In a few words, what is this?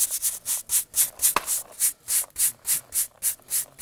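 brush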